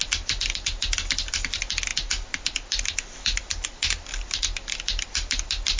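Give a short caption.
Continuous fast typing on a KBMG68Pro (FK680 Pro) gasket-mount mechanical keyboard in an acrylic case, with prelubed Akko Lavender switches and PBT keycaps. The keystrokes come dense and quick.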